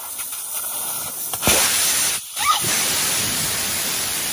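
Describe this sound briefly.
Compressed air hissing out of a semi truck tire's valve stem as the valve core is pulled with a valve core remover tool, the tire at about 120 psi. A few light clicks of the tool come first.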